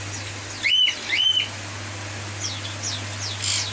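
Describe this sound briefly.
Lovebirds chirping.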